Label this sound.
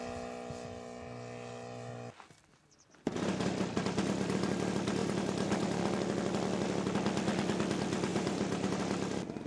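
model aircraft engine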